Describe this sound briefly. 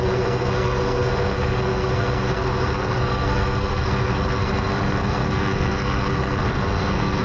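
A model airplane's engine and propeller heard from a camera on the airframe.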